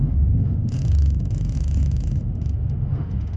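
Steady low rumble of a fishing boat's engine. About half a second in, a burst of hiss joins it for about a second and a half.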